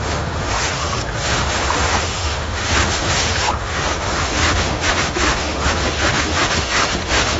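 Wind rumbling on the microphone over choppy river water lapping, a steady low noise with faint small knocks.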